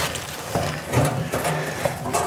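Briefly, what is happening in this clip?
Irregular knocks, scrapes and rustling from hands-on work at an old logging machine's engine compartment.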